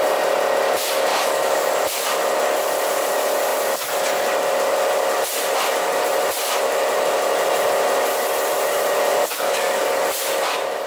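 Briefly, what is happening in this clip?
Toilet roll and kitchen towel rewinding line running in production: a steady mechanical hum with frequent sharp clicks and knocks.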